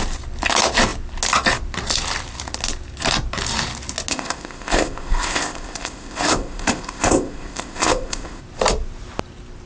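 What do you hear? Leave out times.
Thick slime being stretched, folded and kneaded by hand, trapped air popping out as an irregular run of sharp crackles and wet clicks.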